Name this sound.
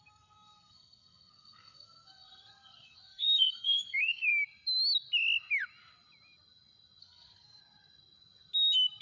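magpie-robin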